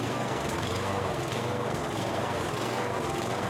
Niederrieden, Deutschland - Lawn mower
a guy shearing lawn